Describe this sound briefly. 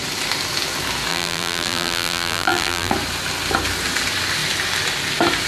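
Raw chicken pieces sizzling as they go into a hot pan of fried masala, a steady frying hiss that grows a little louder. A few sharp knocks of a spatula against the plastic tray and pan.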